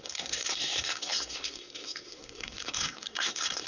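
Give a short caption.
Foil trading-card pack wrappers crinkling and tearing as packs are opened, with cards handled and set down on the table. It comes in repeated bursts.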